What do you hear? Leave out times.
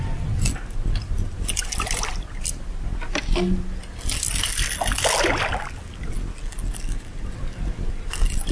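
Water splashing and sloshing in three bursts.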